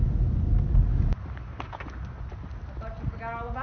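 Low road rumble inside a moving car's cabin, cut off suddenly a little over a second in. After it come a quieter open-air scene with scattered footstep-like clicks and a brief drawn-out vocal call near the end.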